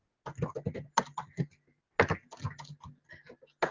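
Typing on a computer keyboard: a quick run of keystrokes in uneven bursts, with a short pause a little under two seconds in.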